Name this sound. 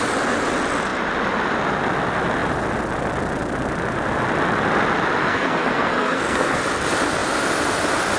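wind noise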